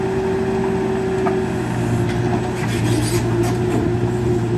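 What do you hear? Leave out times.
Case backhoe loader's diesel engine running steadily with a steady whine, while the backhoe bucket scrapes through soil and rock.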